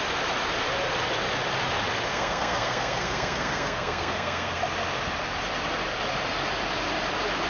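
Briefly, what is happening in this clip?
Cars and a van driving through a flooded street, tyres swishing and splashing through deep water with engines running, over a steady rush of floodwater.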